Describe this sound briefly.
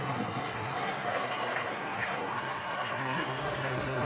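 Heavy construction machinery running steadily.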